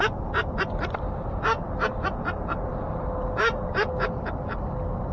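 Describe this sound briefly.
Duck quacking in quick strings of short, clipped quacks.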